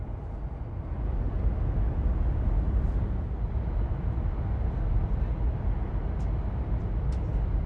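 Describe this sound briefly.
Steady low rumble of an E5 series Shinkansen running on the line, heard inside the passenger cabin.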